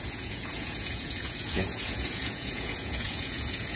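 Water running steadily, as a little water is added to the live eels.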